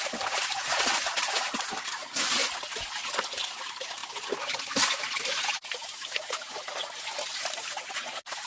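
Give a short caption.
Water trickling and sloshing as hands work soaked rice in plastic basins of leaf-dyed water, with scattered small knocks.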